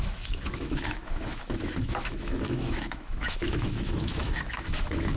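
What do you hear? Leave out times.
Rollerski wheels rolling over the planks of a wooden boardwalk: a low rumble with many irregular clacks and knocks as the wheels cross the board joints.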